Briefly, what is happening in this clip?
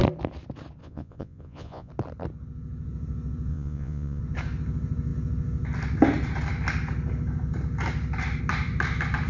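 A few loud knocks as the camera is handled and set down.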